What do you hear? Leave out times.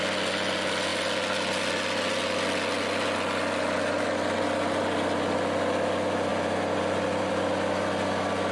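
Minneapolis-Moline tractor engine idling steadily.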